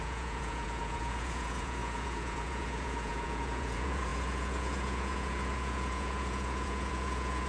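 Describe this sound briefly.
Sewer-cleaning truck's engine and pump running steadily.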